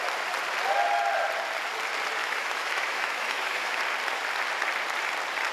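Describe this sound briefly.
Audience applauding steadily in a concert hall.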